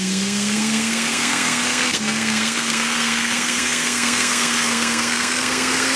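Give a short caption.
Limited Superstock pulling tractor's engine at full power while dragging a weight-transfer sled, its pitch climbing slowly and steadily as it pulls.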